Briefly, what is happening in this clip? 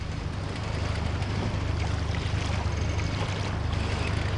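Wind and water noise aboard a sailboat under way.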